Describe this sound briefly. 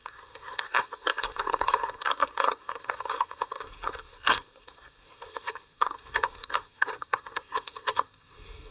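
Clicks, knocks and rattles of plastic parts being handled and fitted on the stripped base of a Hoover Junior upright vacuum cleaner.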